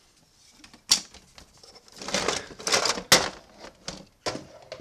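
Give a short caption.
Plastic toy vehicles clattering and knocking together as hands rummage through a box of them.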